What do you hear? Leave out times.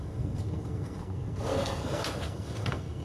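Clicks and knocks of a metal-framed LCD monitor panel being handled and turned around on a table.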